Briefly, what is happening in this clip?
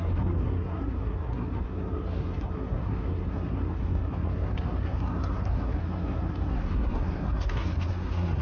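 Wind buffeting the microphone over a steady, even low mechanical drone.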